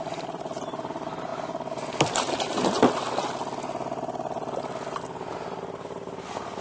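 Water splashing and fishing line being hauled in by hand as a pike is pulled up alongside an inflatable boat, with a couple of louder splashes one and a half to two and a half seconds in, over a steady faint hum.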